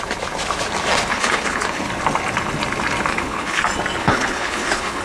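Water bubbling at a boil inside a stainless steel bottle heated on a homemade alcohol wick stove, a soft crackling hiss. About four seconds in, two light knocks as the bottle is set down on the table.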